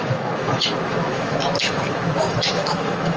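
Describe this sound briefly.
Close-miked sounds of eating rice and curry by hand: quiet chewing and wet squishing of fingers mixing rice.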